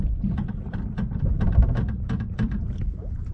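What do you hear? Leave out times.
Wind rumbling on the microphone aboard a small fishing boat at sea, with many irregular clicks and knocks from the boat and tackle.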